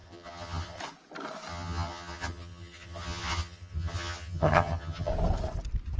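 Rustling and small clicks of hands working through low blueberry bushes while picking berries. From about three and a half seconds in, a low, uneven rumble buffets the microphone.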